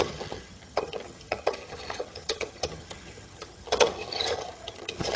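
Scattered small clicks and taps of a wire being handled against the plastic wiring duct and terminal blocks inside an electrical panel, with a louder cluster of clicks about three and a half seconds in and again near the end.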